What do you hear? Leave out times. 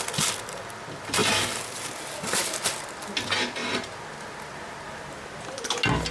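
Thin plastic bag crinkling and rustling in short bursts as a kitten paws and rolls against it.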